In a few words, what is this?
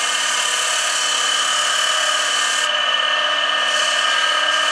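wood lathe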